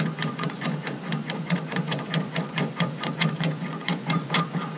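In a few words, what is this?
ratchet wrench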